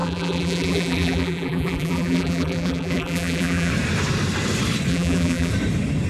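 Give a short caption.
Freight train of loaded coke hopper cars rolling past, a steady rumble with a close run of wheel clicks over the rail joints.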